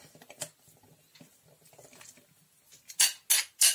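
Metal spoon scraping chopped chicken out of a glass bowl with small soft clicks, then three sharp taps of the spoon against the bowl near the end, knocking the meat off.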